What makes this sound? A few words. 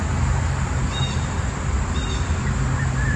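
bird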